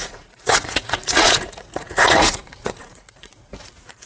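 Foil wrapper of a 2022 Bowman Jumbo baseball card pack torn open by hand in three quick rips, the last the loudest, then the loose foil crinkling faintly.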